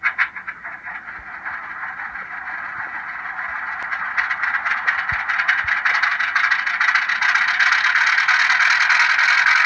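HO-scale model locomotive's DCC sound decoder playing a diesel engine through its small onboard speaker, thin and without bass. A few clicks give way to a rattling engine sound that builds over several seconds, then drops back to a steadier, lower running sound near the end, like a prime mover start-up settling to idle.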